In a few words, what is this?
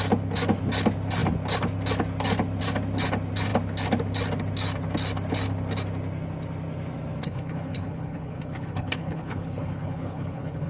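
ratchet wrench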